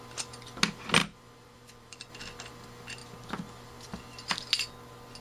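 Scattered clicks and light knocks of metal carburetor parts and hand tools being picked up and set down on a workbench, about half a dozen in all, the loudest about a second in, over a steady low hum.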